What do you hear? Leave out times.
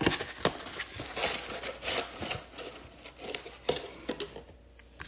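Plastic shrink wrap being torn and crumpled off a sealed trading-card box, with irregular crackling and rustling as the box is handled and opened.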